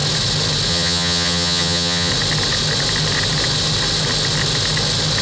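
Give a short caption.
Microlight aircraft engine and propeller running steadily at a constant setting: a loud, unchanging drone with a steady high-pitched whine over it.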